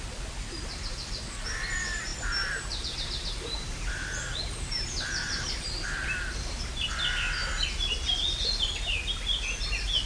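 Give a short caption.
Several wild birds singing and calling: short repeated calls, rapid high trills and warbling phrases, over a low steady rumble.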